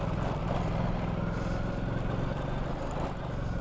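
Motorcycle engine running steadily as the bike rides along a dirt track, heard from on the bike itself.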